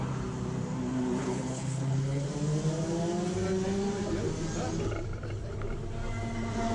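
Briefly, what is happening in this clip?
Go-kart engine running steadily.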